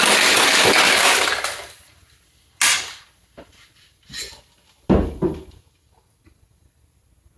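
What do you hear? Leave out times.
Ice shaken hard in a metal cocktail shaker.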